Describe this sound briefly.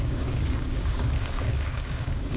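Wind buffeting the microphone of a moving bicycle, with a steady rumble of tyres rolling over a dirt trail.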